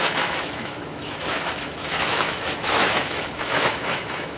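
Clear plastic bag crinkling as it is handled and opened, in several bursts of rustling.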